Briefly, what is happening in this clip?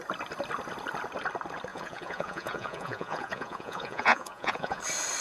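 A scuba diver breathing through a regulator, recorded underwater.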